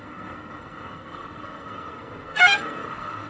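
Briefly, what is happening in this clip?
Dense city traffic around a motorcycle.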